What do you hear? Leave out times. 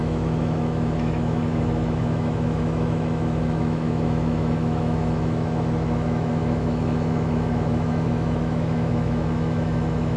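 GE over-the-range microwave oven running.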